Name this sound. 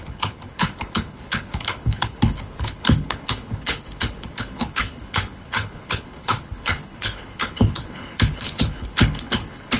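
slime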